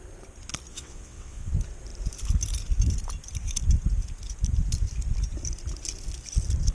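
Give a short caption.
Metal fish-stringer chain and pliers clinking and jingling in the hands as a bass is unclipped for release, giving many small irregular clicks.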